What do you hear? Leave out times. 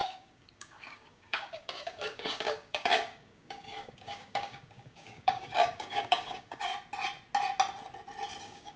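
A metal spoon scraping and knocking inside a tin can, digging out condensed cream of celery soup into a bowl: clusters of scrapes and clinks with short pauses, some strokes leaving the can ringing.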